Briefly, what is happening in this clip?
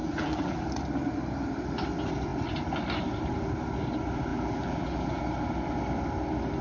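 Kobelco SK120-3 long-reach excavator's diesel engine running steadily under hydraulic load as it swings and lifts a bucket of mud.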